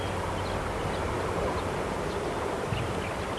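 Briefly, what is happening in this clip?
Steady outdoor background noise with faint, scattered high chirps.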